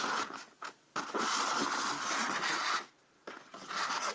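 Polystyrene foam packaging rubbing and scraping against a cardboard box as the foam insert is slid out, in three scraping stretches with short pauses between them, the middle one the longest.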